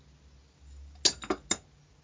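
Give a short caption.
Sharp metallic clinks and taps at uneven intervals as steel parts and tools are handled at a lathe's tool post and carriage, over a low steady hum.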